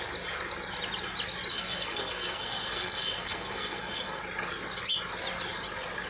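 Small birds chirping faintly in short high notes, with one louder chirp about four and a half seconds in, over a steady low background hum.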